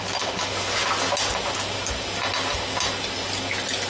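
Small dog eating dry kibble from a plastic bowl: irregular crunches and clicks of pellets, the loudest about one and a half seconds in and again at three seconds.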